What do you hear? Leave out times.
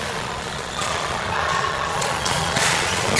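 Badminton rackets striking a shuttlecock in a doubles rally.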